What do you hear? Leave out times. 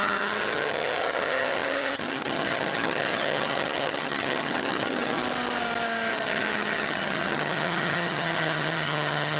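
Suzuki GSX-R sport bike engine heard from a camera behind the windscreen, with steady wind rush over the fairing.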